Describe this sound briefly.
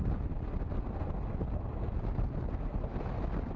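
Steady rush of wind on the microphone over the low rumble of a moving passenger train.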